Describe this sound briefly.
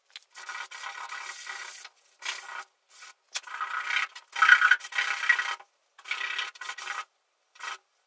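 Hand sanding of cured auto body filler on a truck's steel bedside with 180-grit sandpaper.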